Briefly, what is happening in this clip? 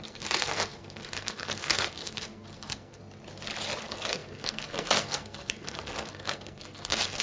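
Gift-wrapping paper being pulled, crumpled and torn off a large present by hand, crinkling and rustling in irregular rushes.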